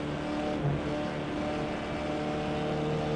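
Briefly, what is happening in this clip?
MG race car's four-cylinder engine heard from the cockpit, running hard at high revs. The pitch drops and climbs again several times through braking and gear changes, over a steady rush of wind and road noise.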